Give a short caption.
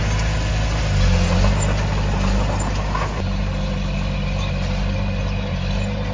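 Bulldozer diesel engine running steadily at an even low pitch, easing up slightly now and then.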